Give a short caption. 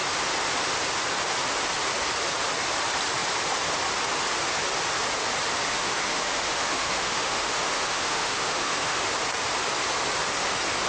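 Steady rushing of river water, an even unbroken noise.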